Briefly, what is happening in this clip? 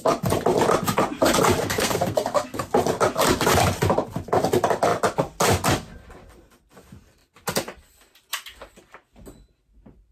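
Plastic sport-stacking cups clattering in a rapid run of clacks as they are stacked up and down on a mat.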